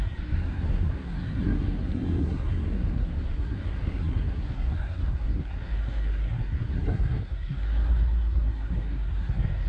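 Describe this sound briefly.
Ford Mustang convertible driving slowly uphill with the top down: a steady low engine and road rumble.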